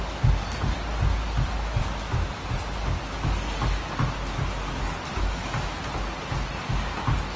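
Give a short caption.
Footfalls of a person running on the spot: a quick, even rhythm of low thuds that keeps up without a break.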